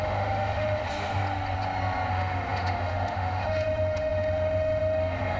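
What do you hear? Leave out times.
Ford Escort Mk2 Cosworth race car's engine under full race load, heard from inside the stripped cabin, its pitch rising and falling repeatedly as it accelerates, shifts and slows for corners, with a heavy low drone of drivetrain and road noise beneath.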